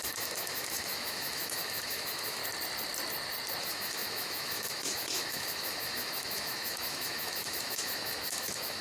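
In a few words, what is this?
insects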